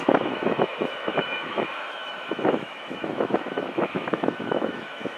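Boeing 727-200F's Pratt & Whitney JT8D engines running as the jet rolls out on the runway: a steady high whine over uneven, choppy noise.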